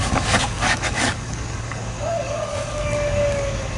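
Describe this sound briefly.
Rural outdoor ambience carried by a steady, high-pitched insect drone.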